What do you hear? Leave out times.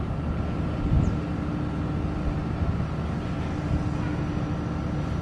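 Steady diesel drone of a passenger train standing idle at a station.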